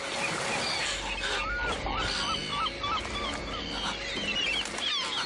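Seabirds calling: a quick run of about six short, hooked cries about one and a half seconds in, with fainter higher chirps, over the steady wash of open sea.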